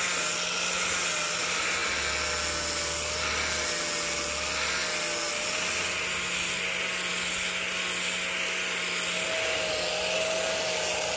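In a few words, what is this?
file, angle grinder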